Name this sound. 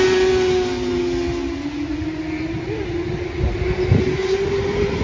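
motorcycle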